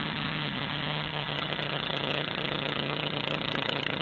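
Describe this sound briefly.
Snow blower engine running steadily while clearing snow, its note shifting a couple of times as the load changes.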